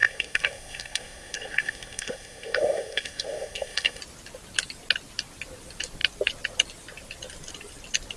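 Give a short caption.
Underwater reef sounds: scattered, irregular sharp clicks and snaps, a few much louder than the rest, with soft low muffled thumps at intervals between them.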